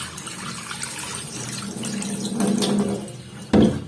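Cloudy rinse water from washed rice poured out of a metal bowl and splashing into a stainless-steel sink. A single sharp metallic knock near the end as the bowl is set down in the steel sink.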